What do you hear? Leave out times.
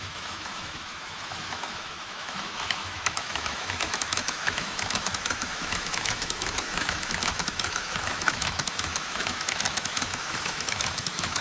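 HO scale model trains running over a truss bridge on KATO Unitrack: a dense, rapid clatter of small wheels on the rails and track joints with a low rumble.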